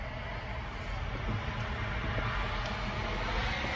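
Low, steady rumble of a Cummins four-cylinder turbo diesel idling, heard from inside the Jeep's cab.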